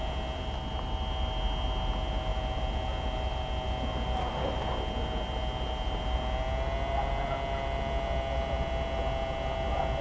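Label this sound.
hum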